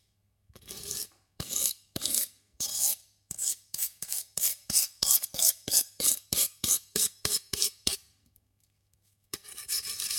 Sound effects > Objects / House appliances
Subject : Sharpening a knife with a old laguiole sharpening stone (somewhat "knife blade" shaped itself.) Date YMD : 2025 July 20 Location : In a kitchen. Sennheiser MKE600 P48, no filter. Weather : Processing : Trimmed in Audacity. Notes : Recorded for Dare2025-09 Metal Friction series of dares.